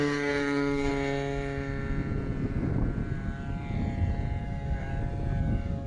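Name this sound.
model airplane engine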